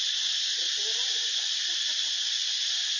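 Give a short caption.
Steady high-pitched drone of a forest insect chorus, with no change in level throughout.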